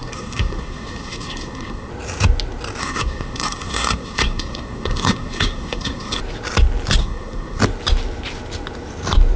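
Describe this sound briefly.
Flexcut Whittlin' Jack folding knife slicing small chips off a wooden bee blank.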